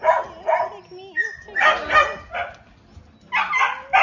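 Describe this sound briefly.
Several dogs barking over and over.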